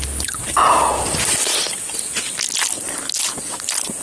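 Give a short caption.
Close-miked chewing and crunching of a mouthful of curry-soaked rice eaten by hand, with wet mouth clicks, over a steady low hum.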